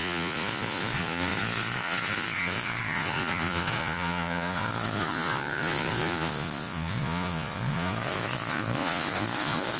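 Off-road diesel pickup truck engine revving hard again and again, its pitch rising and falling every second or so, in quicker swells about seven and a half seconds in.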